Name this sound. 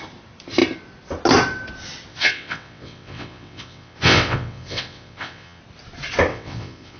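rice cooker pot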